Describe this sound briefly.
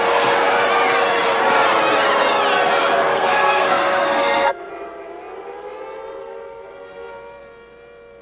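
Film soundtrack of a nuclear attack.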